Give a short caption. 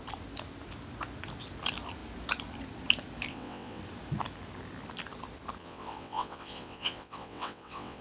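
Mouth chewing Hubba Bubba bubble gum with wet smacking: irregular small clicks and pops throughout.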